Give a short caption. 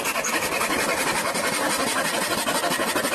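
Fine-toothed hand saw cutting into a thin wooden bulkhead of a model ship's hull frame in quick, continuous strokes.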